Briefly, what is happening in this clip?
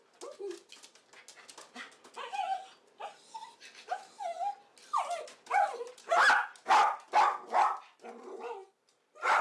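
A small dog begging for food, first making soft wavering whines.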